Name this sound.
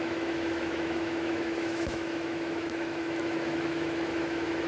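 hum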